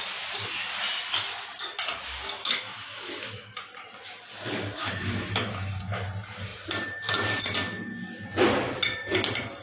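A spanner clinking and scraping against a chrome angle valve and the nut of a braided connection hose as the nut is tightened. Irregular metallic clicks, some with short ringing notes, come more often in the second half.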